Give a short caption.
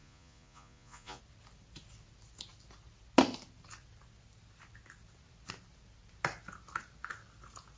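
Slime being squeezed and pulled apart by hand: faint sticky squelches and crackling clicks.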